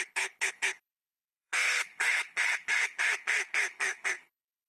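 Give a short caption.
Philippine duck (Philippine mallard) quacking in repeated runs of rapid quacks.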